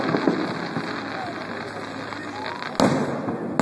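Aerial firework shells bursting, heard from far off: a faint bang about half a second in, then two loud bangs less than a second apart near the end, each trailing off briefly.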